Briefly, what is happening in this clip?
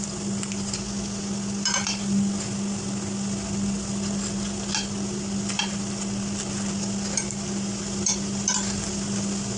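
Spring rolls frying in shallow oil in a nonstick pan with a faint, steady sizzle, over a steady low hum. Metal tongs turning the rolls give about a dozen short sharp clicks and taps against the pan.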